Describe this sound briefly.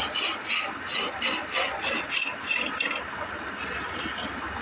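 Wood lathe spinning a turning blank while a hand-held turning chisel cuts into the wood.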